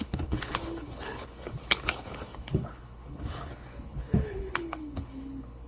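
Plastic toy pouches being handled: scattered light crinkles, clicks and taps, with a faint falling tone about four seconds in.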